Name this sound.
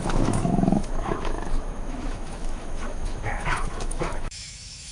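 leopard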